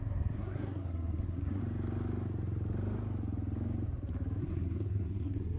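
A small motor vehicle's engine running steadily under way, its pitch wavering a little up and down.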